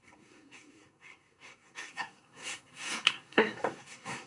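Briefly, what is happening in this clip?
Bench chisel held flat, paring thin shavings off the floor of a rebate in a wooden board: a quick series of short, faint scraping cuts.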